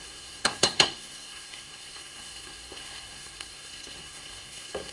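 Chopped onion, garlic and spring onion frying in vegetable oil in a pot, with a steady sizzle. About a second in come three quick knocks, the metal spoon against the pot as the paprika goes in.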